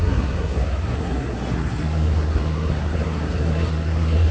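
Double-deck commuter rail coaches rolling past at close range: a steady, deep rumble of wheels on rail with a hiss of running noise above it.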